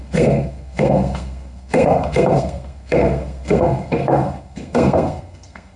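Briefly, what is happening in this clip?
A medium fixed-blade bushcraft knife chopping into a stick of wood on a wooden stump.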